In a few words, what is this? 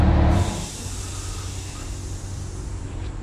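impact wrench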